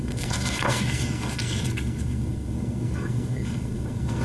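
A hardcover picture book being handled and its page turned: a few soft rustles and taps, the sharpest about half a second in and another near the end, over a steady low room hum.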